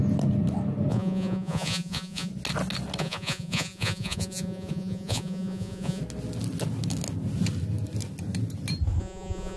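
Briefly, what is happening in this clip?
Irregular metal clicks, knocks and rattles of a steel folding shovel being handled, its hinged blade joint worked by hand.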